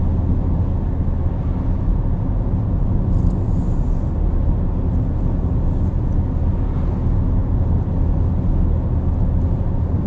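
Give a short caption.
Steady low rumble of a car's road and engine noise, heard from inside the cabin while cruising along the road.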